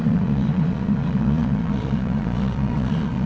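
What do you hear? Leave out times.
JCB 3DX backhoe loader's diesel engine running steadily under load as the backhoe arm digs, with a few short sharp knocks from the digging gear.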